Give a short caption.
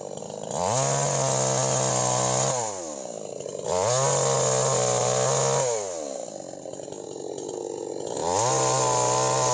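Two-stroke chainsaw cutting through oil palm frond bases.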